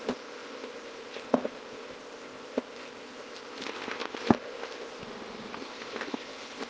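Honey bees buzzing in a steady drone around open hives, with a few short sharp clicks scattered through it.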